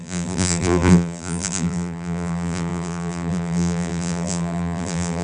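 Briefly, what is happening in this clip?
Motel room door being unlatched and opened.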